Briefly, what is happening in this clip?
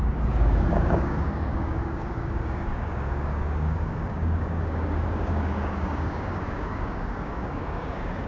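Street traffic: a steady mix of car engines and tyre noise.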